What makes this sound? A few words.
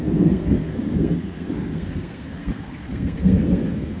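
rumble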